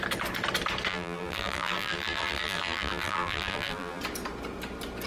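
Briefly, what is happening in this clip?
Typing on a Qwerkywriter, a typewriter-style mechanical keyboard.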